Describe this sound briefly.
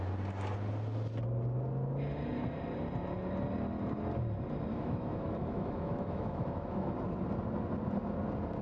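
Audi RS 6 accelerating past.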